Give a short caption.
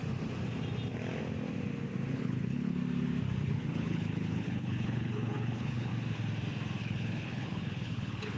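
Road traffic passing close by.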